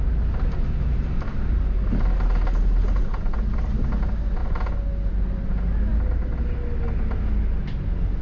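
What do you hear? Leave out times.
Steady low rumble of engine and road noise inside a moving double-decker bus.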